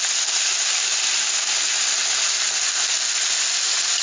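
Swordfish steaks sizzling on a hot electric plancha grill plate, a steady frying hiss.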